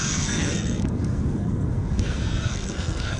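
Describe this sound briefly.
Wind gusting on the microphone as a low rumble.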